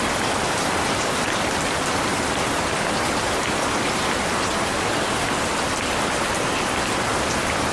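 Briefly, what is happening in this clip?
Steady, even hiss with faint scattered ticks, like rain falling.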